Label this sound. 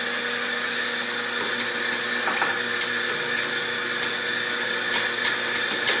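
coffee machine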